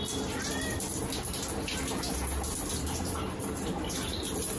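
Water jetting from a pistol-grip hose spray nozzle and splashing onto the tiles, a steady rushing spray with small splashes, in a small tiled room.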